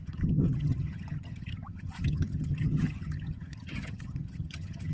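Sea water lapping and splashing against the hull of a small wooden outrigger boat, under a low rumble that rises and falls in uneven surges.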